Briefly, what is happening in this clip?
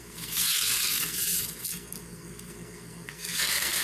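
Dry spaghetti noodles and their plastic pack being handled as they go into a pot of boiling water: four bursts of crinkling and crackling.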